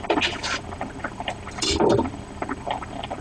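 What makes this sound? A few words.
kitchen knife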